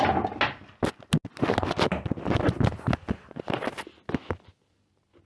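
Rapid, irregular crackling and scraping of a phone's microphone being handled and rubbed, breaking off for about half a second near the end before starting again.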